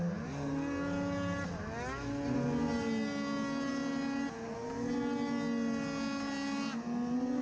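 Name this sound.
snowmobile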